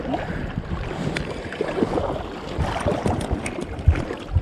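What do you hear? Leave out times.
Flowing river water and wind noise on the microphone, with frequent short knocks and rustles of handling.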